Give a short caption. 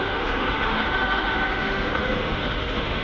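Coast Guard MH-65 Dolphin helicopter hovering.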